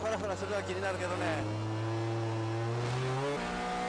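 Onboard sound of a racing RX-7 FD3S's naturally aspirated three-rotor 20B rotary engine under power, a steady drone that climbs in pitch toward the end. About three and a half seconds in it gives way abruptly to a different car's engine note, the onboard sound of a CR-X.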